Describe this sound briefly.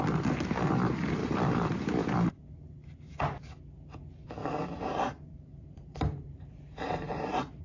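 Kitchen prep sounds: a string of sharp chops and clicks on a cutting board.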